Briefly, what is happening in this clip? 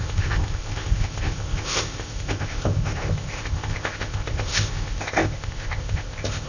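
Medium steel nib of a Schon DSGN Pocket Six fountain pen scratching across paper while a sentence is written, in short irregular strokes over a steady low hum.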